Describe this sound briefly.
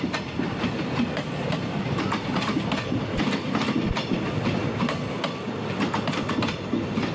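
A passenger train's coaches rolling past close by, a steady rumble with continual clickety-clack of wheels over rail joints and switches.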